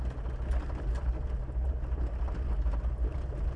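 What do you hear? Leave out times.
Vehicle driving on a dirt road, heard from inside the cab: a steady low engine drone with a continual rough clatter of tyres on the gravel surface.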